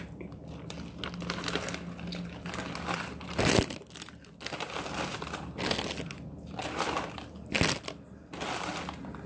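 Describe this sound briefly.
Plastic salad-kit bag crinkling and rustling as a hand rummages inside it, with a few sharp clicks.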